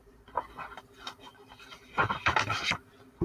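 Picture-book pages being handled and turned: soft paper rustles, then a louder sweep of the page about two seconds in, and two light taps near the end.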